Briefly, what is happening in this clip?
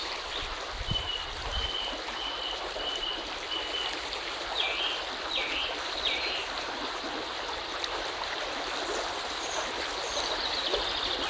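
Birds calling in short runs of quick, high chirps, several times, over a steady rushing noise.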